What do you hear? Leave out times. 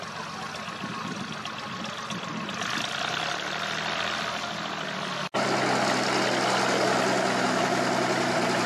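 An engine running steadily, with a noisy rush over its hum.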